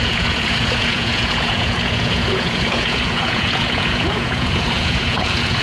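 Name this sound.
waterfall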